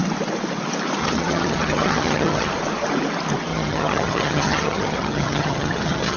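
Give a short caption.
Sea water washing and splashing around rocks, with wind buffeting the microphone.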